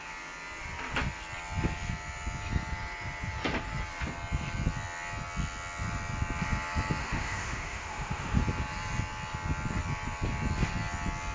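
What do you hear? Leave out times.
Electric hair clipper running with a steady hum as it cuts short hair, with an irregular low rumble underneath.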